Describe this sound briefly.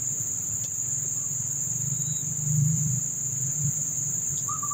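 Forest insects droning steadily at a high pitch.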